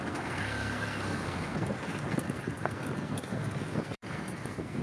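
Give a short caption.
Engine and road noise from riding a motorbike, with wind on the microphone and traffic passing.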